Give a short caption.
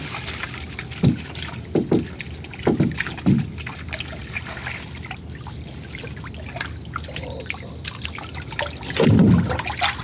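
Water dripping and sloshing as a wet mesh bag of live shrimp is hauled up and emptied into a fibreglass boat's hull.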